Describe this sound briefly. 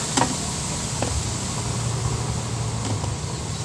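Sharp clicks and knocks of a monitor's metal chassis and power board being handled and set down on the bench.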